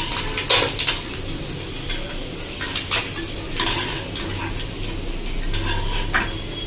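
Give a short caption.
Metal spatula scraping and clinking against a frying pan as fried egg halves are scooped out of the hot oil. Several sharp clinks come at uneven intervals.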